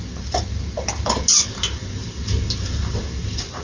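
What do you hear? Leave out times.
Small knife clicks and taps as tomatoes are cut by hand over a steel bowl: scattered, irregular ticks.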